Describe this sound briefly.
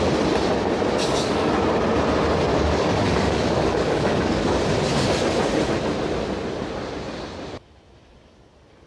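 Norfolk Southern freight train of tank cars and mixed freight cars rolling past at speed: steady noise of steel wheels on the rails, with clacking over the rail joints.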